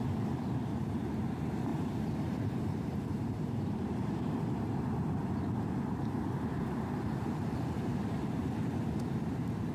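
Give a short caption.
Steady roar of a rough sea breaking on the beach, mixed with wind, with a few faint clicks over it.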